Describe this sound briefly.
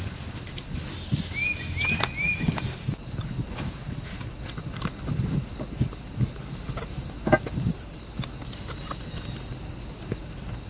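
Scattered light knocks, taps and clicks of plastic and metal as an electric knapsack sprayer's pump unit is handled and screwed back into its housing, over a steady chorus of crickets chirping.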